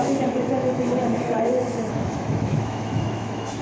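Indistinct voices in a room, clearest in the first couple of seconds, over a steady rushing background noise.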